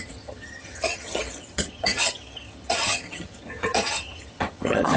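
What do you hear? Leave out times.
Cutlery clinking and scraping against plates and bowls during a meal: irregular short clinks.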